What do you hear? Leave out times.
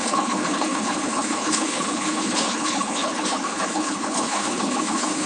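Steady mechanical drone of a machine running, with a few faint clicks and one brief sharp tick.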